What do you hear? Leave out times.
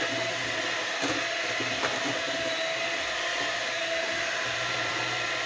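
Electric stand-and-hand mixer whisking thick scallion pancake batter in a steel bowl.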